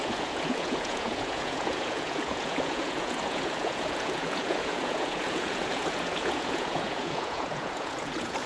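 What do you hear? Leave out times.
Shallow river flowing and rippling over stones, a steady rushing and burbling of water.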